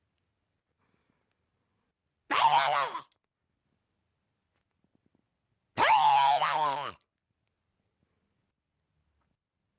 A few different options for a high monster/creature scream, or maybe it's just me after a project crash. It's fun to be a monster.